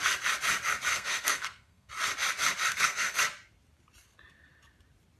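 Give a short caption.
Sandpaper on a sanding block rubbed rapidly back and forth over a model glider wing's raised leading edge to take it down.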